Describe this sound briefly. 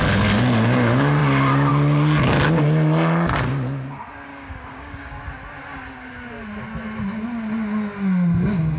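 Rally cars at full throttle passing one after another, engines revving up and dropping through gear changes.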